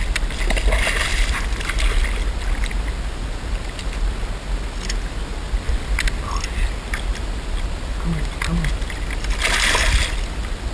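A hooked bass splashing and thrashing at the surface beside a kayak while it is landed by hand, water sloshing against the hull, with one louder splash about nine and a half seconds in. A low rumble runs underneath.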